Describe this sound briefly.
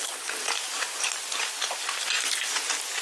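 Close-miked eating sounds: a person biting into and chewing a soft iced spiced orange sponge cake.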